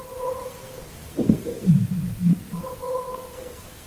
Frozen lake making sounds as it's freezing, some birds (woodpecker and something else) and a dog can be heard.